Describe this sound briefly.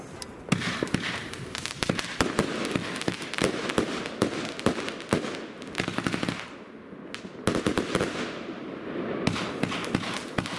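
Geisha Silver Ice 35-shot fan-shaped firework cake, 25 mm calibre, firing alternating salvos: dense rapid pops and crackling bursts.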